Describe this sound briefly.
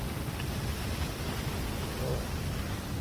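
Large waterfall rushing steadily in heavy flow after heavy rain, a constant wash of falling water with no let-up.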